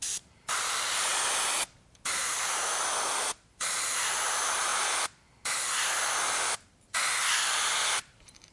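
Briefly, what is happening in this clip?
Gravity-feed airbrush spraying in repeated passes.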